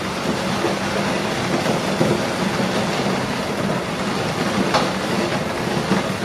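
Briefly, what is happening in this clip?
Portable cassette gas stove burner running with a steady hiss under an aluminium foil pan of simmering udon.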